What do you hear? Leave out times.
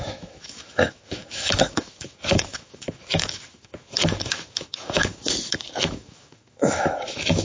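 A knife whittling a point on a wooden stick.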